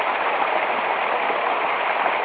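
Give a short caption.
Small forest stream running over rocks in a low cascade: a steady rush of flowing water.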